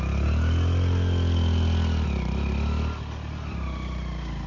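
Motorcycle engine being ridden on a rough lane. It pulls under throttle with its pitch rising and then falling, and about three seconds in it drops quieter as the throttle eases.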